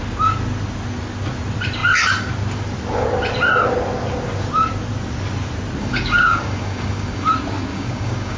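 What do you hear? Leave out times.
Cockatiel calling.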